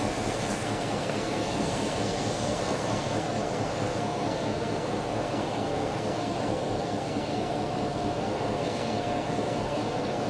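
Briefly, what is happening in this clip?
DSB class MY 1122 diesel-electric locomotive, a NOHAB-built unit with a two-stroke EMD 567 V16 engine, running steadily at idle while standing with its train.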